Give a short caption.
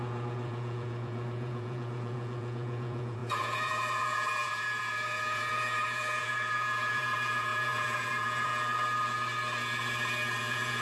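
Craftsman two-speed bench band saw starting up and running free with a steady hum.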